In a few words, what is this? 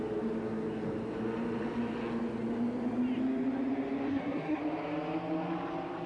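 race car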